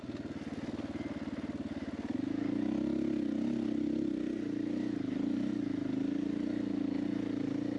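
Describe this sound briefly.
KTM 500 EXC-F dirt bike's single-cylinder four-stroke engine running under way. Its note rises and falls over and over as the throttle opens and closes.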